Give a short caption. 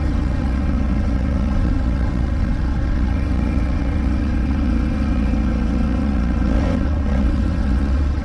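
Polaris Scrambler 1000 ATV's twin-cylinder engine running under load while it ploughs through deep water, its revs rising and falling.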